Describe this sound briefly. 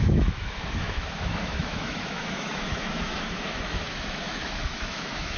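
Steady outdoor hiss.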